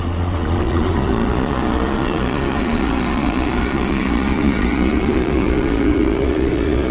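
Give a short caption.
A Hino flatbed lorry's diesel engine working hard as the lorry crawls around a rough, muddy bend.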